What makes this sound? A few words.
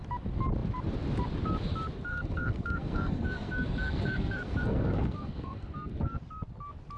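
variometer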